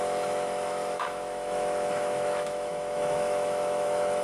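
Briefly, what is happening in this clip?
A steady mechanical hum with several fixed pitches runs throughout.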